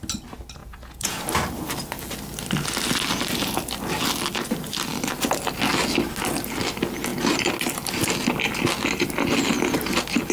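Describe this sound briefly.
Close-miked biting and chewing of a fried-chicken burger, yangnyeom chicken stuffed into a soft bun with cabbage slaw, with dense irregular crisp crunches.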